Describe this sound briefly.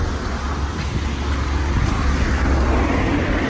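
Cars and a pickup truck passing close by on a road bridge. Their tyre and engine noise swells and fades several times over a steady low rumble.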